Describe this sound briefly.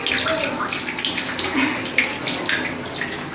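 Water running from a hose and splashing in a small tiled bathroom, with scattered light knocks and clatters.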